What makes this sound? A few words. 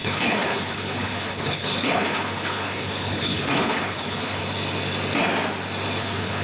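piling rig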